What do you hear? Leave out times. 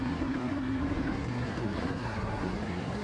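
USAC midget race car's engine at racing speed, heard onboard.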